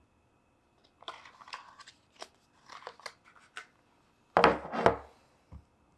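Hands handling an iPhone and its paper box tray: short dry scratching and rustling with small clicks, then a louder double knock about four and a half seconds in, and a single small tap near the end.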